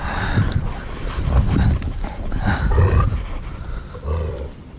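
Dogs growling in rough play, in several gruff bursts over the first few seconds and one shorter burst later, trailing off near the end.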